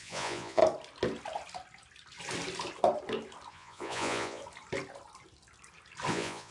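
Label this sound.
pouring water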